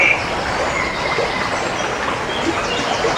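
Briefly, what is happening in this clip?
Several small birds singing and calling in short, scattered chirps and phrases.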